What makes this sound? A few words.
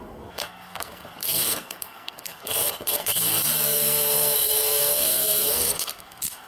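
power drill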